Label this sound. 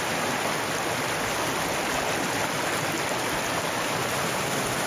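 stream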